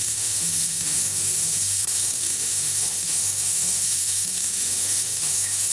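Chopped onion sizzling in hot oil in a non-stick frying pan, with a spatula stirring and scraping the pieces around the pan as they sauté.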